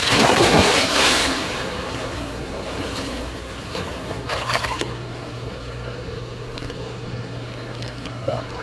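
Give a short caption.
A person jumping into a swimming pool.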